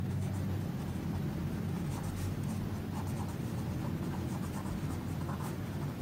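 Pen writing on paper: faint scratching strokes as words are written out, over a low steady room hum.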